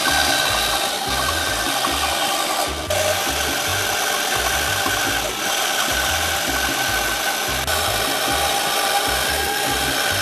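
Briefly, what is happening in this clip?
Benchtop bandsaw running, its thin blade cutting a curve through a wooden board with a steady rasping hiss and a high tone that comes and goes.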